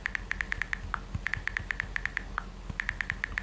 iPhone Texting, Remastered
Special S/O to Apple, iPhone!
iPhone Texting, can't get more juicyy! If you wanna credit, credit --> Apple, iPhone!
My two nieces, two Tiktokers, came by and sat on the sofa in my room. They both got iPhone and they were texting their friends, so I took the opportunity to record summ !!
We all tried to be as quiet as possible during the recording...!
If you enjoyed the sound, please STAR, COMMENT, SPREAD THE WORD!🗣 It really helps!
phone, keyboard, iphone, type, smart, text, typing, chill, mobile, relaxing, couch, friends, smartphone, texting